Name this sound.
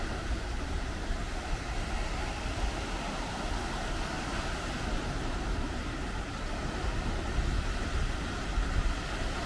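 surf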